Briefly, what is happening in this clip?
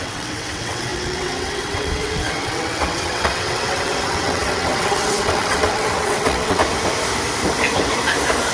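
Izuhakone Railway 3000-series electric train pulling out of the station.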